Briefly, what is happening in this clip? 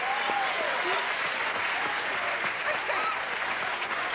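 Television studio audience applauding steadily, with voices calling out over the clapping.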